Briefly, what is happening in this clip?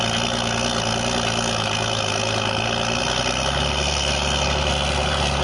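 John Deere 4455 tractor's six-cylinder turbo diesel running steadily under load while pulling a disc harrow through dry stubble, its note shifting a few times and growing louder as the tractor comes closer.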